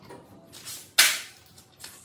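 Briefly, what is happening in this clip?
Hand repair work with tools and parts.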